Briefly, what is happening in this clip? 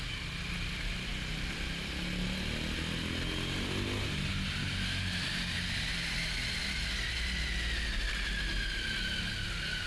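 Motorcycle engine running at low town speed, heard from the rider's own bike with a heavy low rumble of wind and road noise on the microphone.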